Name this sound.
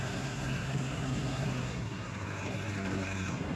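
backhoe loader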